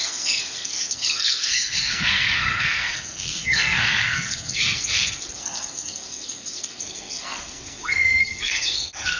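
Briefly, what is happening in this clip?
Many small aviary birds, finches among them, chirping and twittering all at once, loud and dense.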